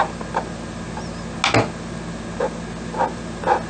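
A few faint, scattered clicks from a computer mouse being used, with one sharper click a little under two seconds in.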